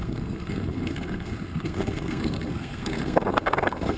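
Wind buffeting the microphone of an action camera moving fast along a rough dirt trail, a steady loud rumble mixed with jolts from the ground. A quick cluster of sharp rattling clicks comes near the end.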